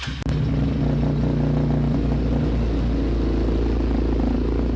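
Benelli 302R's parallel-twin engine starting up under half a second in, then idling loudly and steadily.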